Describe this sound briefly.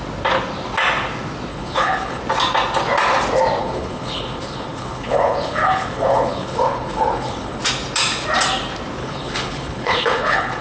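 Metal tools clicking, knocking and clinking against an air compressor's fittings as they are worked with a wrench.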